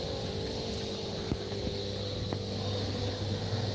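Steady hum of barn machinery, several constant tones over a hiss, with two sharp clicks about a second apart near the middle, the first louder.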